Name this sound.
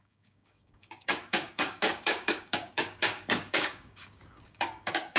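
tapping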